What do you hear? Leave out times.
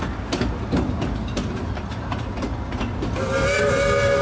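Cedar Point and Lake Erie Railroad steam train running, heard from aboard: a steady rumble with clicks from the track.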